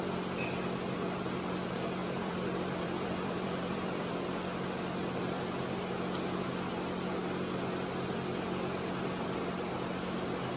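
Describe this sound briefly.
Steady machine hum with a constant low drone, unchanging throughout, covering the sounds of the workout.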